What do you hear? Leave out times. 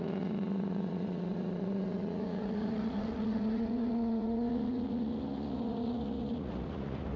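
Diesel pickup truck engines revving in uneven up-and-down surges.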